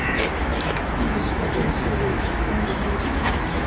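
Birds calling in the open air: scattered short high chirps and some lower calls over a steady low background rumble.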